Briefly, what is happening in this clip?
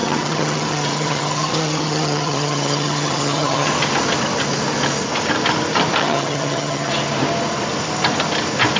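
Hitachi Zaxis 200-5G excavator's diesel engine running steadily, its pitch stepping up and down as the hydraulics take load while the arm swings and digs.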